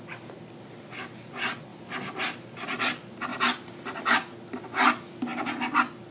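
Quick sketching strokes of a drawing tool on a sheet of paper, about a dozen short scratchy strokes in fast succession, starting about a second in.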